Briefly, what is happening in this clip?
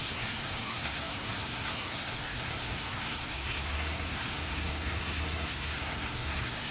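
Steady, even hiss of falling or running water.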